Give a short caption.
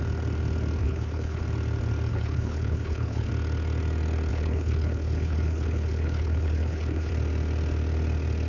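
Harbor Freight 459cc single-cylinder engine driving a jon boat's long-shaft mud motor, running steadily under way.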